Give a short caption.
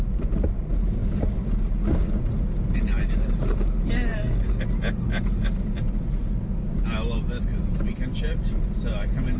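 Steady low road and engine rumble inside a moving car's cabin, with indistinct talking now and then.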